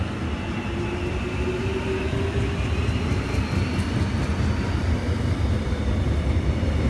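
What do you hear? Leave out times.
Korail Class 361000 electric multiple unit pulling away, its traction motors giving a whine that rises in pitch as it gathers speed, over the rumble of the wheels on the rails.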